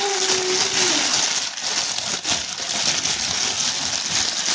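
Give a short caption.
Packaging wrap crinkling and rustling as it is handled and unwrapped, in long stretches with brief pauses.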